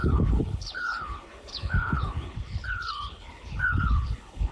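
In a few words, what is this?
bird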